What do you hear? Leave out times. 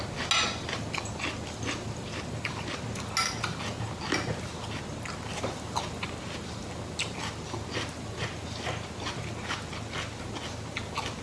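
Close-up eating sounds: chewing and biting on rice vermicelli noodles, chicken feet and vegetables, with scattered short clicks from a fork and spoon on the plate.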